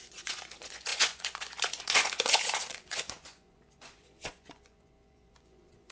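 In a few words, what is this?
booster pack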